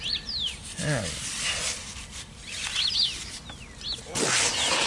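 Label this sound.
bird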